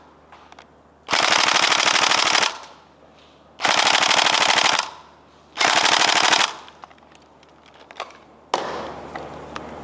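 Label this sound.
airsoft gun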